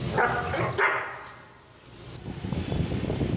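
Two German Shepherd puppies play-fighting: a low growl, then two short sharp barks about half a second in, a brief lull, and rough scuffling and growling as they wrestle.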